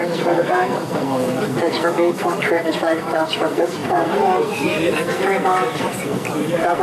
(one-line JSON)
{"title": "Mac Arthur BART Station, Oakland, CA, USA - Last BART train", "date": "2013-07-06 00:10:00", "description": "The last BART train (local subway system) of the evening, waiting for connecting trains with a car packed full of Friday night revelers.", "latitude": "37.83", "longitude": "-122.27", "altitude": "26", "timezone": "America/Los_Angeles"}